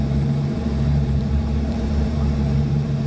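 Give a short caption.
Cabin drone of a Dash 8 turboprop airliner on final approach, heard from a window seat beside the engine.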